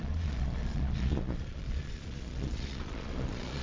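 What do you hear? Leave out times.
Wind buffeting the microphone of a handlebar-mounted camera on a cyclo-cross bike being ridden, with a heavy low rumble and scattered short knocks and rattles.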